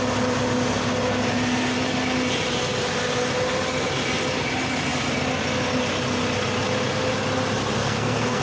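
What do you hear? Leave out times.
Tractor engines running steadily at working speed together with a forage harvester chopping corn for silage: a loud, even mechanical drone with a constant-pitch hum.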